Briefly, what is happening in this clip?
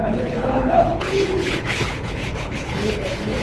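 A hand pad rubbing over the surface of an unfired clay wash basin in quick repeated strokes, a dry scratchy hiss as the greenware is smoothed before firing.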